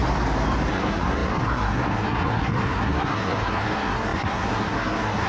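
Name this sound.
traffic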